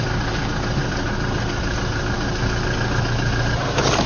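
A pickup truck's engine running faintly and steadily, a low even hum with no change in pitch.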